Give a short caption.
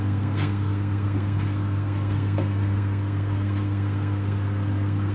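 A steady low machine hum, as from a household appliance or fan, with a couple of faint ticks.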